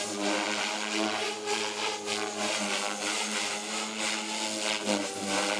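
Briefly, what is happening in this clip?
Devil 420 radio-controlled helicopter flying 3D aerobatics: a loud, steady whine of its motor and spinning rotor blades. The pitch wavers up and down with the manoeuvres, over a rushing hiss of air.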